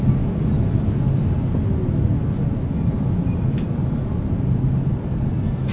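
Mobility scooter's electric drive humming steadily as it rolls along a hard store floor, with two short clicks about two seconds apart in the second half.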